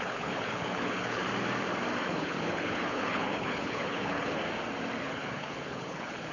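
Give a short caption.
Radial-engined Yak-52 and Nanchang CJ-6 aerobatic trainers in flight.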